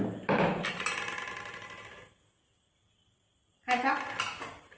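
Crockery and cutlery clinking on a table: a sharp clink that rings out and fades over about two seconds, then a second ringing clink about four seconds in.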